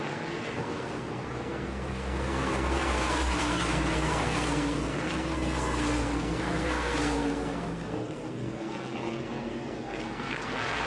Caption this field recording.
Heat Races for the upcoming 81 lap open modified race